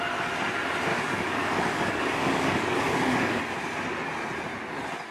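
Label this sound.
train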